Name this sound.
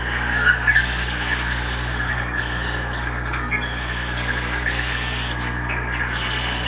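bird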